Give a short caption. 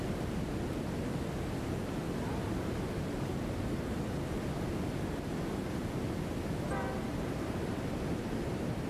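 Steady rush of whitewater from the Big Sioux River falls and rapids, unchanging throughout.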